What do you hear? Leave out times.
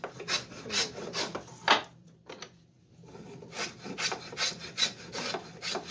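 Wooden scrub plane with a rounded iron taking quick strokes across a pine board, each stroke a short rasping cut that scoops out a thick shaving.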